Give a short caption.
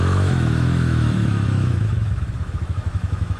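Motorcycle engine running on the move, its pitch rising and falling as the rider accelerates and eases off.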